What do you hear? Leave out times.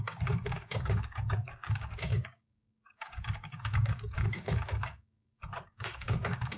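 Typing on a computer keyboard: runs of quick key presses broken by several short pauses.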